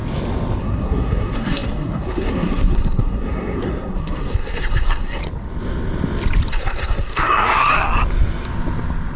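Cast net being hauled out of shallow water, water streaming and dripping from the mesh, with wind buffeting the microphone. A brief louder splash comes about seven and a half seconds in.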